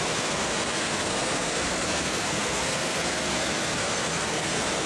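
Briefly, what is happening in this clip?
High Force waterfall on the River Tees.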